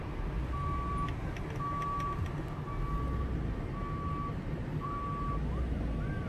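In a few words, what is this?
reversing alarm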